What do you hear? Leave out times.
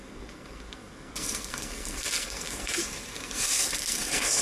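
A plastic spatula stirring and turning couscous with vegetables in a non-stick stir-fry pan over a light sizzle.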